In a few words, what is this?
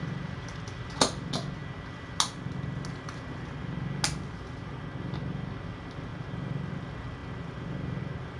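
cat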